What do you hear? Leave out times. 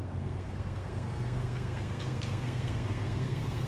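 Motorcycle engine idling steadily.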